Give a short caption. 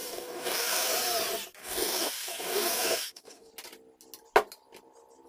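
Workshop tool noise while a bar handle is fitted to a laminated board: short knocks and scrapes of the board and tools, and a power drill running in several bursts.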